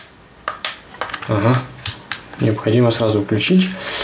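Sharp plastic clicks from the lever buttons of a toy RC submarine's transmitter being pressed, several single clicks at uneven intervals, with low voice sounds in between.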